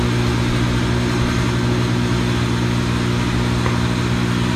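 Fog machine running, a steady low electric hum, while it pumps fog through the chiller's duct.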